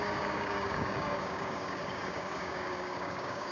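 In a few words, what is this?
electric dirt bike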